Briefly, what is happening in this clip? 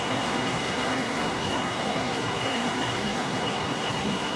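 Grain bin clean-out machinery running steadily: a high whine over a rushing noise as soybeans are moved out of the bin.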